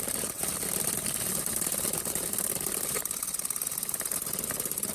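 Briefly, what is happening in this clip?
Wire whisk beating egg whites in a stainless steel pot: a rapid, steady scraping and clatter of the whisk wires against the metal. It starts light and sparse.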